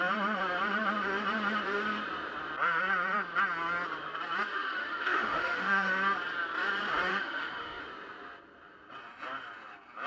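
Yamaha YZ125's 125 cc single-cylinder two-stroke engine revving hard under racing throttle, its pitch rising and falling quickly as it shifts and hits bumps. The throttle is shut off about seven and a half seconds in, with the engine dropping to a quieter note for about two seconds, then it comes back on wide open near the end.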